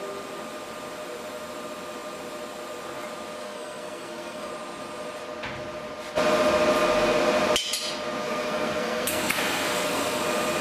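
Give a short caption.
Electric arc welding on a steel square-tube frame: a steady hissing crackle with a faint steady whine.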